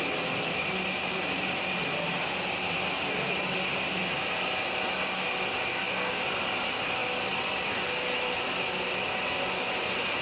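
FMB Omega semi-automatic band saw running steadily, its blade cutting through solid metal bar with a steady high-pitched hiss and whine.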